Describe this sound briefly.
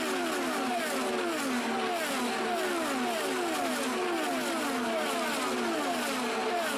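A pack of IndyCars, twin-turbocharged V6 race cars, streaming past at speed one after another, each engine's whine dropping in pitch as it goes by.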